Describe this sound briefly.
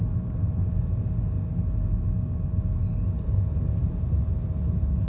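Steady low rumble of a moving road vehicle, engine and tyre noise, with a faint steady whine running under it.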